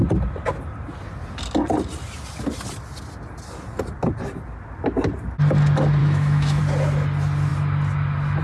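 Scattered clicks and light knocks of flat bungee cords being hooked onto an SUV's roof grab handles. About five and a half seconds in, a steady low hum starts suddenly and keeps going.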